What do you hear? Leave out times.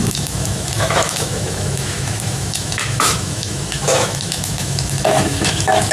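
Mustard seeds, cumin and lentils crackling and sizzling in hot oil in a stainless steel pot.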